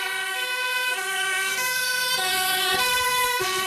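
Fire engine's two-tone siren, alternating steadily between a high and a low note about every 0.6 seconds.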